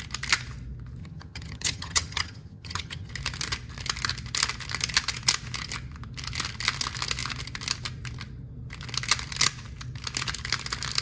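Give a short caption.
Angstrom MGC Square-1 puzzle taking its first turns out of the box.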